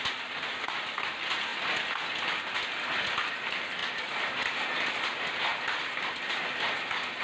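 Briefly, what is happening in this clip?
Shuttle loom converted to a rapier loom, running and weaving plain cloth: a loud, steady, dense mechanical clatter of rapid beats.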